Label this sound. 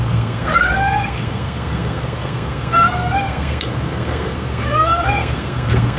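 cat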